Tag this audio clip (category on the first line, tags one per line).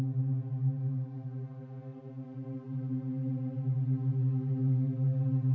Soundscapes > Other
heaven
ambient